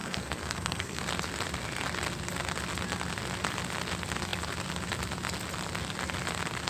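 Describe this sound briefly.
Heavy rain falling steadily, a continuous hiss with a dense patter of individual drops.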